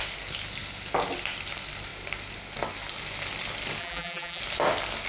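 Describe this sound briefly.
Sliced red onions and whole spices frying in hot oil, sizzling steadily, while a metal spoon stirs them and clinks against the hammered aluminium pot several times.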